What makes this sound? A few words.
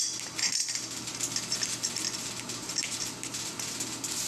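metal tubes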